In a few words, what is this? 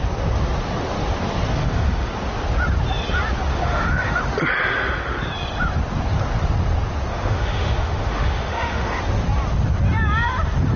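children's voices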